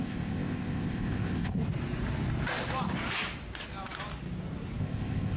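Footballs being kicked on a grass training pitch: a few sharp thuds about one and a half, two and a half and three and a half seconds in, with players' voices and outdoor background.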